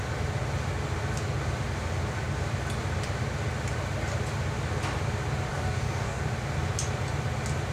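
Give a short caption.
Steady low mechanical hum.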